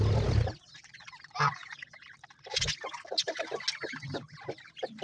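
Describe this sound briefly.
Budgerigars chirping and chattering in short, sharp calls, mixed with low clucks from fowl in the same enclosure.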